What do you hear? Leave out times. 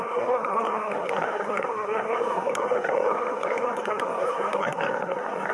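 Muffled, steady rush of wind and wet-road tyre noise picked up by a camera on a bicycle riding in the rain.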